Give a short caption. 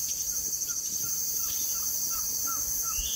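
Insects trilling steadily at a high pitch, with scattered bird calls.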